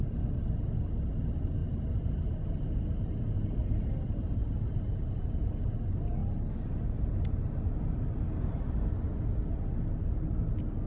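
Steady low rumble of a car, heard from inside its cabin, with a faint steady high tone through the first half and a couple of faint clicks later on.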